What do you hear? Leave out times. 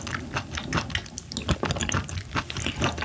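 Close-miked chewing and wet mouth sounds of someone eating seafood: a dense run of small wet smacks and clicks.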